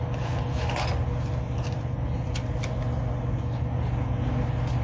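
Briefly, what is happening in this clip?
Paper insert cards and plastic tackle packaging being handled: a few short rustles and clicks over a steady low hum.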